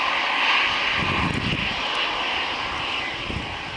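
Airbus A320 jet engines running as the airliner taxis past at close range: a steady rushing whine, with low rumbles that come and go.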